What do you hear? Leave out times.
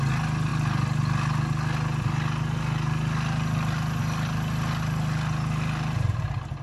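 Hero Splendor Pro's single-cylinder four-stroke engine idling steadily.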